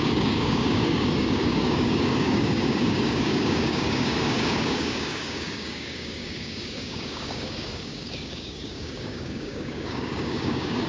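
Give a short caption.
Ocean surf breaking and washing up a sandy beach in a steady rush, swelling loud and easing off in long surges as the waves come in and draw back.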